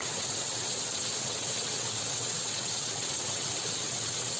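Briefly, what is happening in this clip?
Small waterfall splashing down over rocks: a steady rush of falling water.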